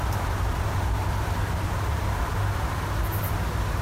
Foley, Street, Late Evening, Crickets, Dog
Ambience, Atmosphere, Barking, Crickets, Dog, Evening, Street, Village